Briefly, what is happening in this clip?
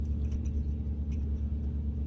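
Small metal screws being threaded by hand into a metal card tool, giving scattered light metallic clicks and ticks at irregular intervals, over a steady low hum.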